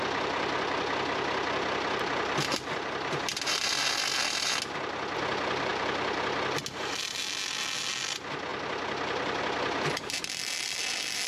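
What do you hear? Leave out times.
A power tool running steadily on metal.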